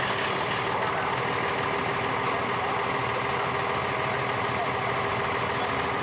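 Diesel Dodge Ram pickup's Cummins inline-six idling steadily as the truck creeps forward, with no revving.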